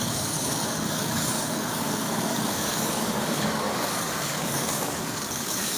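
Skewered sausages sizzling steadily over a charcoal grill, with a low hum of engine traffic behind.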